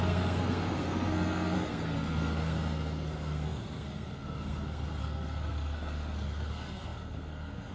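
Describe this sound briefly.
Komatsu SK 820 skid-steer loader's diesel engine running as the machine drives and turns, its note shifting with load a few times, with a thin higher whine above the engine sound.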